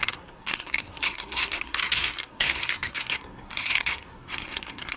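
Small resin strawberry and cherry charms clicking and clattering against each other and a plastic basket as a hand stirs through a pile of them, in repeated clusters of rapid clicks with short pauses between.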